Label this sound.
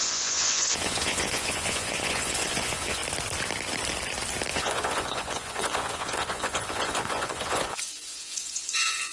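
frying food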